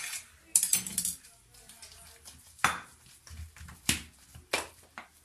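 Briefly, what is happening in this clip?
Metal spoon knocking and scraping against a stainless steel pot while mashing potatoes, in irregular clinks of varying loudness.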